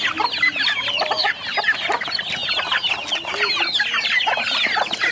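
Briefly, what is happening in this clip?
A flock of hens and half-grown chicks feeding together, with constant high peeping and clucking that keeps up without a break.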